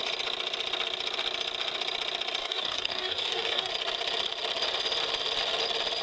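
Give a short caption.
Wilesco D36 toy steam engine running steadily with a fast, even rattle while it belt-drives the M99 organ mechanism between tunes.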